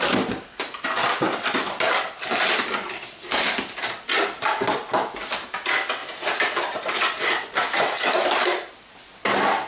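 Plastic foot-mask packets crinkling and rustling as they are handled and packed into a small plastic drawer organizer, with light plastic clicks and knocks. It dies down about nine and a half seconds in.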